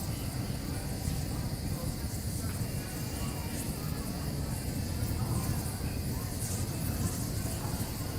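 Crickets chirping in a steady chorus, with a burning pile crackling faintly in small scattered pops.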